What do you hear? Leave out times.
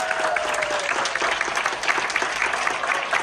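Audience applauding.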